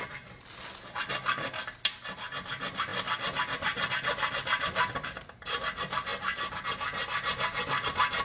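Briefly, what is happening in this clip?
Mini hacksaw cutting through the metal column (transmission housing) of an old Brastemp top-loading washing machine: rapid back-and-forth saw strokes, stopping briefly a few times along the way.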